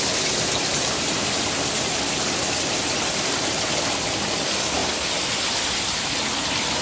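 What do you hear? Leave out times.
Steady rush of water as spirulina culture flows through a spirulina harvesting machine's drum filter.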